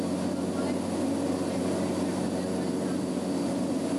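Small aircraft's engine running steadily, heard from inside the cabin as a constant drone.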